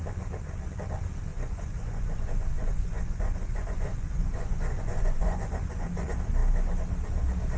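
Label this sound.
pencil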